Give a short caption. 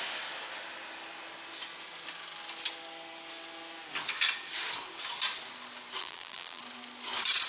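Automatic steel-billet feeder of a cold-forging hydraulic press line at work, over the steady hum of the hydraulic machinery. Sharp metallic clanks ring out irregularly, as the steel billets and pneumatic pushers knock in the feed chute.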